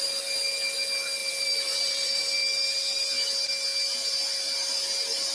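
Workshop dust extractor running with a steady whine and rush of air, over a scroll saw cutting wood; a higher whine joins about half a second in.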